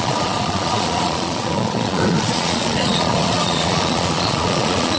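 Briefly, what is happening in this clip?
Steady outdoor background rumble, like distant vehicle traffic, swelling and falling a little.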